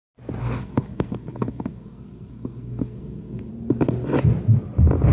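Footsteps stomping on the floor of the flat upstairs, heard through the ceiling as dull low thumps mixed with sharper knocks over a low hum. The thumps grow heavier and come faster about four seconds in.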